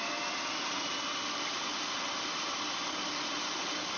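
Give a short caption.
Belt-driven sawmill machinery of a multisaw mill: an electric motor and a large flywheel coming up to speed.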